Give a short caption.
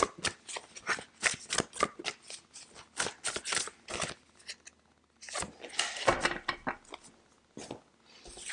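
A Moon Child tarot deck shuffled by hand.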